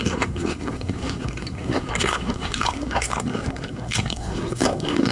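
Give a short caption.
Close-miked eating: chewing and crunching of food, with many irregular crisp clicks and wet mouth sounds and no talking.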